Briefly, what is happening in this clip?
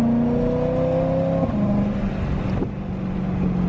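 BMW E92 M3's 4.0-litre V8 running through an aftermarket Valvetronic valved exhaust, heard from inside the cabin while driving.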